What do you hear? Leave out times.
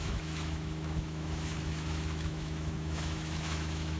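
A motorboat's engine running at a steady, even drone, with wind buffeting the microphone and water rushing and splashing past the hull.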